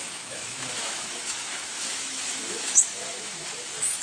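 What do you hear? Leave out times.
Short, high-pitched chirps from black-capped (Bolivian) squirrel monkeys.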